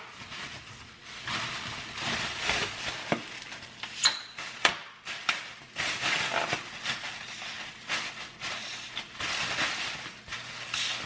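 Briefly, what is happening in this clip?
Clear plastic packaging crinkling and rustling by hand, with irregular crackles and light taps as a parcel is unwrapped.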